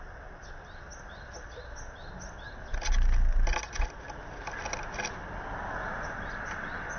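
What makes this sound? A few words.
bird in nest box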